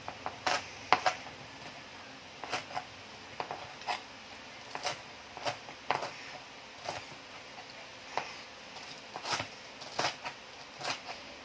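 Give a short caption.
Kitchen knife chopping cooked chicken skin on a plastic cutting board.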